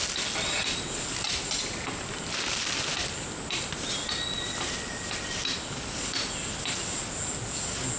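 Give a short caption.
Sawdust scooped by hand and pushed into a woven plastic sack: irregular rustling and sharp crackles of the sack and sawdust. Insects keep up a steady high drone throughout.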